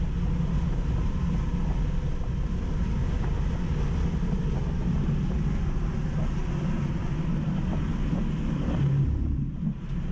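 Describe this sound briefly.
Steady road, tyre and wind roar inside the cabin of a Tesla Model 3 at track speed (about 65–95 mph), with a faint whine from its rear electric motor.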